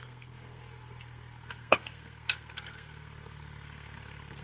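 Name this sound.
saw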